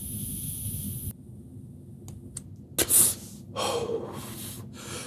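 A person drawing a long hit from a vape (a "blinker"): faint hiss at first, then a few short breathy pulls and gasps, the first the loudest, about three seconds in.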